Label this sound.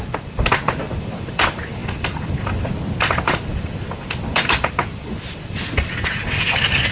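handling noise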